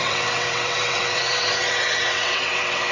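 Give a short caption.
Corded electric jigsaw cutting through plywood, running steadily with a high motor whine over the blade's cutting noise.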